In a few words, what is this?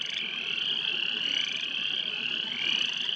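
frog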